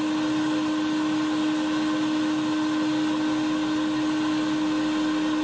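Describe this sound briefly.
Air track blower running steadily: a constant hum over rushing air, feeding the air jets that let the glider float almost frictionlessly along the track.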